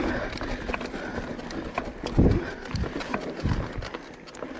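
Mountain bike ridden over a dry dirt trail strewn with leaves and stones: tyres crunching and the bike rattling, with several dull thumps over bumps, the biggest about two seconds in.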